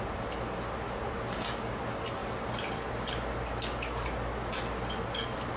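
Eating sounds from a person eating noodles with chopsticks: chewing and wet mouth sounds with scattered small clicks, the loudest about one and a half seconds in, over a steady low hum.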